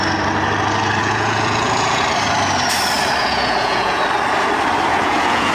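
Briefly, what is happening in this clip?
Mack semi-truck with a loaded trailer driving past, its diesel engine running loudly and steadily.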